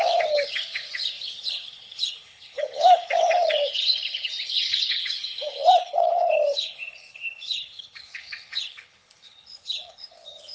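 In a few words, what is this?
birds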